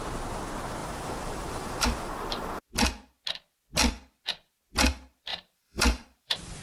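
Wall clock ticking, starting about two and a half seconds in: four strong ticks a second apart, each followed half a second later by a softer tock, against dead silence.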